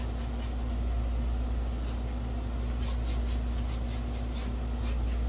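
Paintbrush stroking across a primed canvas: runs of short, soft scratchy swishes, near the start and again from about two and a half seconds in, over a steady low hum.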